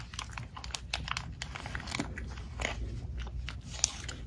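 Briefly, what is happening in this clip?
A cat crunching and chewing a small dry treat (Churu Bits).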